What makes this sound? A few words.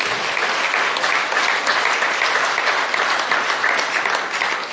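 applause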